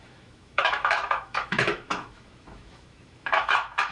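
AA rechargeable batteries being pushed into the slots of a plastic eight-bay battery charger: sharp clicks and clacks in three bunches.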